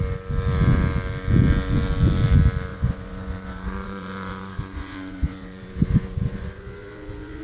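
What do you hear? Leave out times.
Radio-controlled Yak 55 model aerobatic plane's engine droning overhead.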